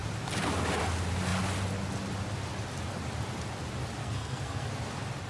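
Heavy rain pouring down in a steady hiss, with a low hum underneath; it cuts off suddenly near the end.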